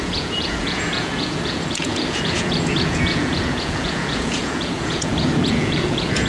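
Outdoor ambience: a high chirp repeated evenly, about three to four times a second, over a low steady rumble, with a single sharp click about two seconds in.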